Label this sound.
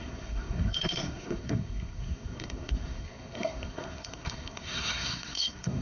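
insect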